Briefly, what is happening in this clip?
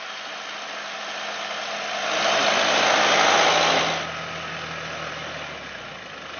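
John Deere 5820 tractor's diesel engine running with a Myers airblast sprayer in tow.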